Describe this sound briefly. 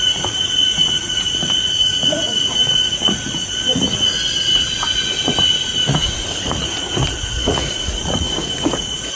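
Tropical forest insects droning in a steady high-pitched whine.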